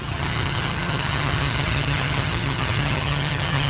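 Steady jet engine noise from a large airliner rolling out just after touchdown, mixed with road traffic.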